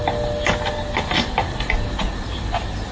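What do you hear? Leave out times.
About a dozen light, irregular clicks and taps of objects being handled.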